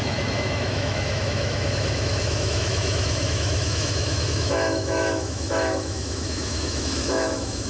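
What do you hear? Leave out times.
Norfolk Southern diesel freight locomotives passing, their engines giving a steady deep rumble.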